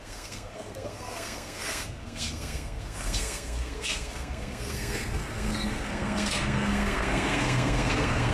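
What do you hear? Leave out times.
Footsteps and rustling from someone moving through a fire-damaged room with a phone in hand, with scattered sharp clicks.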